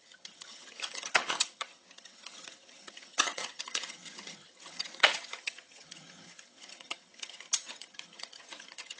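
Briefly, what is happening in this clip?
Plastic parts of a large transforming robot-car toy being folded and pushed into place by hand: irregular clicks and snaps, with the softer rub and rustle of handling between them.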